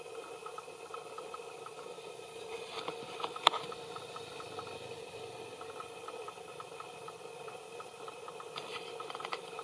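A steady hum of several held tones, with scattered faint ticks and a single sharp click about three and a half seconds in.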